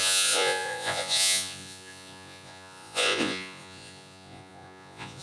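Stainless steel plates being handled, clattering and scraping against each other, with a ringing clang about half a second in and a sharp knock about three seconds in, then softer metal handling.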